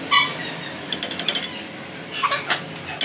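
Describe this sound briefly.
Four short bursts of rapid metal-on-metal tapping with a high ringing tone.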